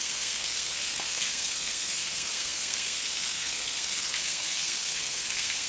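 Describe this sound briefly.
Heavy rain falling steadily: a dense, even hiss of drops that does not change, with no thunder.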